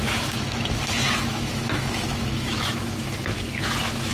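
Tomato sauce sizzling as it fries in oil in a pan, being fried down until very dry, while it is stirred with a wooden spoon. Two sharp knocks of the spoon on the pan, about two seconds in and again about three and a half seconds in.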